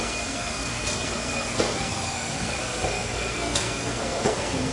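Fish-market floor ambience: a steady mechanical hum and rush of noise, broken by sharp clicks and knocks about once a second.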